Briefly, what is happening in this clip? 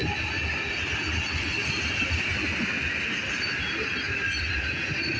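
Freight train cars rolling past on the rails: a steady low rumble of wheels on track under a continuous high-pitched squeal of steel wheels.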